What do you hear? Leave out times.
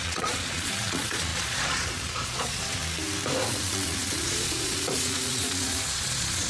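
Catfish pieces and kroeung spice paste sizzling as they stir-fry in a non-stick frying pan, with a steady frying hiss. A metal spatula stirs and scrapes through them, making frequent sharp clicks against the pan.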